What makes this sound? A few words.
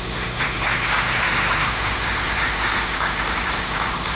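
applause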